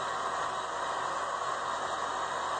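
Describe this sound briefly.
Steady, even industrial machinery noise in a steel pipe mill, with no knocks or clanks.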